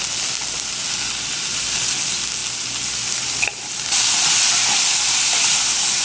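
Bodi (long beans) sizzling as they fry in oil in a pot, stirred with a wooden spoon. The steady sizzle dips briefly with a click about three and a half seconds in, then comes back louder.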